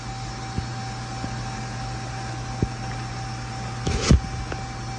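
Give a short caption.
Steady low hum with a faint constant whine inside the cabin of a 2014 Jeep Grand Cherokee that is powered up.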